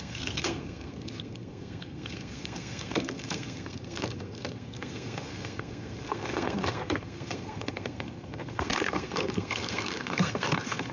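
Supermarket background: scattered clicks, light clatter and rustling over a low hiss, with a busier run of rattling about eight and a half to ten and a half seconds in.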